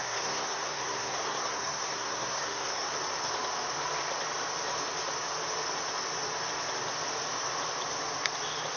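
A steady, unbroken hiss-like drone with a strong high-pitched part, and a single sharp click about eight and a half seconds in.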